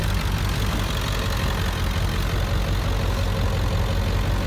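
Ford 7.3 L Powerstroke V8 turbo-diesel idling steadily.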